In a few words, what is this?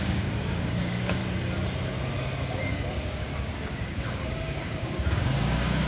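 vehicle engine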